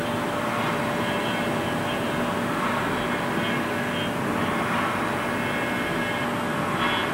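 CNC machining-centre spindle at 5645 rpm driving an 8 mm two-flute ball-nose end mill through X155CrMoV12 (1.2379) tool steel in a light finishing pass. It is a steady drone with a constant hum and the hiss of cutting.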